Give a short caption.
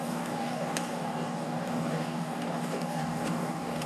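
A steady machine hum, with scattered light clicks and taps of metal parts being handled.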